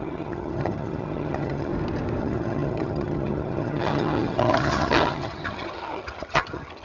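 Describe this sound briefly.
Steady road and engine noise heard from inside a car.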